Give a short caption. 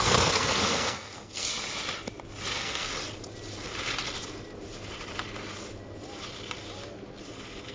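Skis carving turns on hard snow.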